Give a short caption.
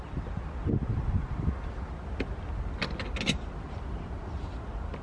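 A frost-free sillcock being unscrewed from a house wall with Channellock pliers.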